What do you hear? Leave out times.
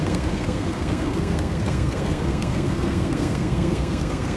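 Rain falling: a steady low rush with scattered, irregular sharp drop ticks.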